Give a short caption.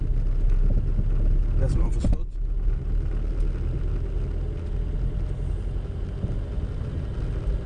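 Car cabin while driving slowly over a rough road: a steady low rumble from the tyres and running gear, broken by irregular dull knocks from the rear suspension over bumps. The knocking is the rear-end noise that the mechanic puts down to worn rubber, a silent-bloc bushing, rather than metal on metal.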